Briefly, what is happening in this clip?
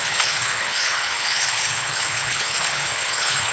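Insects trilling in the forest.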